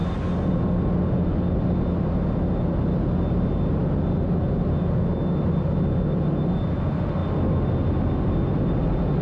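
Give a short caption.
Loud, steady machinery noise of a container ship's engine room.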